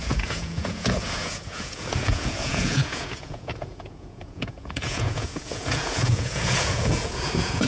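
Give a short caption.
Handling noise and scattered knocks from a handheld camera moving through a small aircraft cabin.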